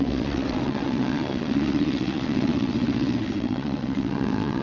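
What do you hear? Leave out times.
Dual-sport motorcycle engine running at a steady, moderate pace on the rider's own bike, with no big revs.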